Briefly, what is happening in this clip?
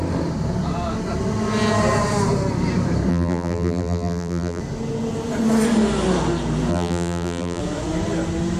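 A motor vehicle engine running, its pitch rising and falling several times, with muffled voices at times.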